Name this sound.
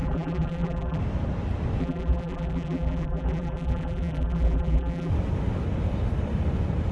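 boat engine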